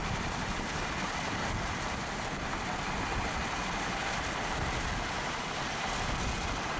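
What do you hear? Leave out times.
Steady rushing road and wind noise of a car driving, heard from inside the car.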